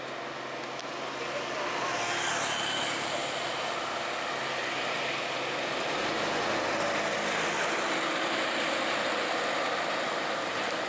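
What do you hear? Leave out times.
Road traffic on a steep climb: heavily loaded trucks crawling uphill with a steady engine hum, while four vehicles swell past and fade one after another.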